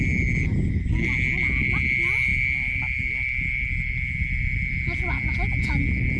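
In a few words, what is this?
animal chorus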